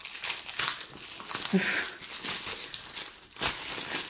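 Packaging crinkling and rustling in irregular strokes as a rolled diamond painting canvas is unwrapped and drawn out by hand.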